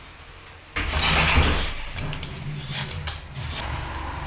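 A hand-held vegetable peeler scraping the skin off a raw potato in repeated strokes, starting about half a second in, with the rub and knock of hands handling the potato over a plastic cutting board.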